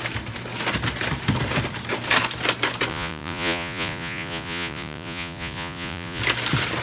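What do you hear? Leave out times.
American Staffordshire bully puppies scrabbling and playing on loose newspaper, the sheets rustling, crinkling and tearing irregularly under their paws and mouths, with a few sharper crackles.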